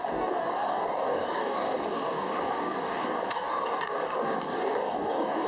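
Skateboard wheels rolling on smooth concrete, a steady rumble, with a couple of sharp clacks from a board a little past halfway as the skater pops a trick.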